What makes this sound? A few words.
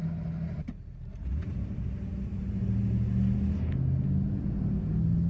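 pickup truck engine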